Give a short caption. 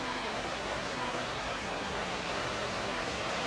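Sea surf washing over rocks, a steady even hiss that swells gently now and then.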